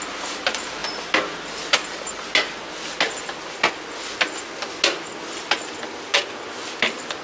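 Footsteps of shoes on concrete stairs as someone climbs: sharp, even steps about one and a half a second, some louder than others.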